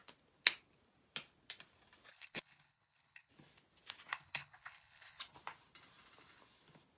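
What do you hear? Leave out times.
Small desk-handling sounds: sharp clicks and taps as a sticky-note pad and other small items are picked up, set down and pressed onto a workbook.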